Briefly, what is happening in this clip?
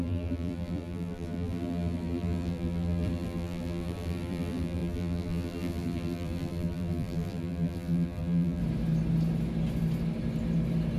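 Scania K230UB city bus driving, heard from inside the passenger cabin: its rear-mounted five-cylinder diesel runs over steady road rumble, the engine pitch rising and falling as the bus speeds up and slows.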